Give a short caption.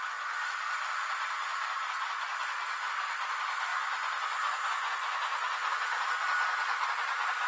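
Steady steam hiss and rolling noise from a sound-equipped model BR 52 steam locomotive and its coaches running past on model track.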